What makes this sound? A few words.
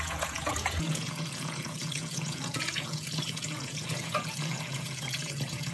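water tap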